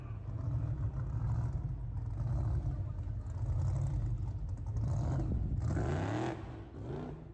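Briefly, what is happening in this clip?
Hot-rod and rat-rod truck engines revving and accelerating in repeated runs, the exhaust note rising and falling.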